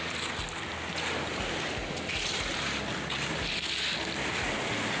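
Surf washing onto a pebble beach, a steady rush that swells louder a couple of times mid-way, with wind buffeting the microphone.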